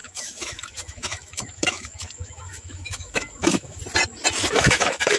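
Aluminium cooking pots knocking and scraping while food is mixed by hand in one of them: scattered light clicks, with denser, louder clatter in the second half.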